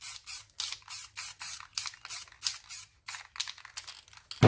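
Aerosol spray paint can sprayed in quick short bursts, about four a second, with a brief pause around three seconds in. A single loud knock comes near the end.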